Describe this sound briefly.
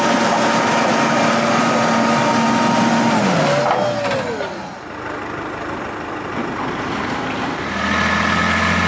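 International Harvester 1086 tractor's diesel engine running hard at steady high revs while pulling a sled.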